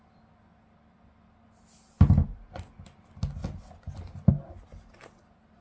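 Handling noise as a basketball shoe is picked up and turned over on a table: a loud thump about two seconds in, two more knocks over the next two seconds, and scattered light clicks and rustles, over a faint steady hum.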